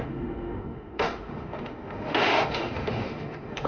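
Plastic LEGO Technic parts being handled: a sharp click about a second in, a short rustle of pieces in the middle, and a faint click near the end.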